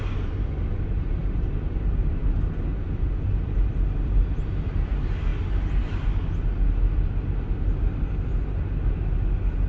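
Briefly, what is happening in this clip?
Car driving along a road: steady engine and tyre rumble.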